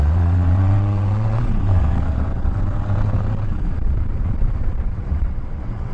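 Honda 250 cruiser motorcycle engine accelerating under the rider, its note rising for a couple of seconds, then dropping sharply at an upshift and pulling on. After the shift the engine is partly covered by wind noise.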